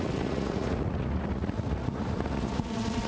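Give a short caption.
Camera drone's propellers running steadily, a hum of several even tones.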